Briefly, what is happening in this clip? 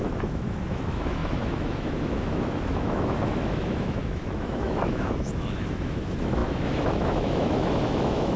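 Wind rushing over the microphone of a pole-mounted camera on a tandem paraglider in flight: a loud, steady rush weighted toward the low end, with no breaks.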